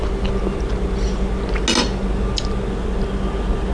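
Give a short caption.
Close-miked chewing of a mouthful of rice and food.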